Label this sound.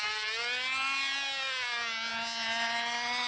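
model airplane engine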